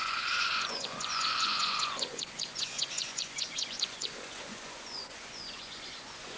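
Wild birds calling: a rapid run of sharp high notes, about six a second, through the first half, with two short falling whistles a little past the middle.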